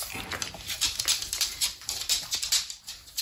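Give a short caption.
A pug snuffling as it sniffs around, with its claws clicking on a wooden floor as it walks.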